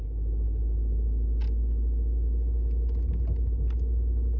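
Steady low rumble of a car driving at low city speed, heard inside the cabin: road and engine noise, with a few light clicks.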